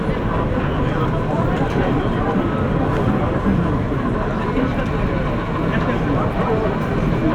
dahlwitz-hoppegarten: galopprennbahn - the city, the country & me: racecourse, courtyard
courtyard between the races, jazz band
the city, the country & me: may 5, 2013